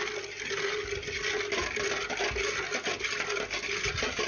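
Long steel spoon stirring sugar into a milky almond drink in an aluminium pot, scraping and clinking rapidly against the pot's sides and bottom.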